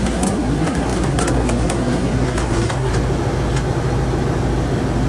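A steady low engine hum, with light clicks and taps scattered through it.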